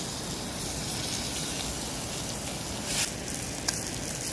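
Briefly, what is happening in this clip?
Small wood fire burning under a cooking pot: a steady hiss with scattered crackling pops.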